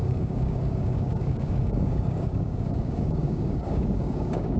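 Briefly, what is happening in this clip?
BMW R1200C motorcycle's boxer twin running steadily at a cruise, heard as an even, low rumble mixed with wind and road noise on the camera's microphone.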